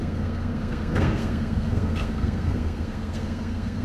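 Excavator diesel engine running steadily, with a few sharp metal clanks from scrap metal being handled. The loudest clank comes about a second in, and a few lighter knocks follow.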